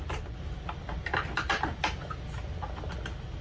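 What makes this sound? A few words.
handling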